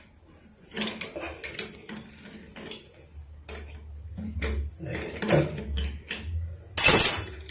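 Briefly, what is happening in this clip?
Small metal clicks and scrapes of a wrench turning the nut on a toilet mounting bolt held with locking pliers.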